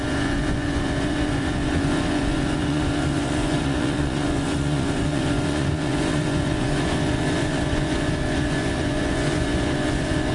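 Ski boat's engine running at a steady speed under way, a constant drone with a rush of wind and water.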